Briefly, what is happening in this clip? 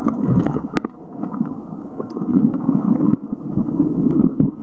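Muffled underwater rushing and gurgling of water moving around a submerged camera, rising and falling throughout, with a few sharp clicks.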